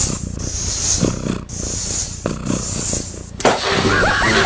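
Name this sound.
balloon inflation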